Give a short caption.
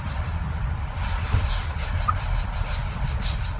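Backyard hens and half-grown chicks clucking and calling as they peck at feed.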